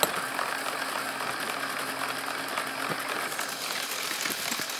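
Lego car wash running: small electric motors and plastic gears driving the spinning brushes and conveyor give a steady whirring hum. A single sharp click comes just after the start.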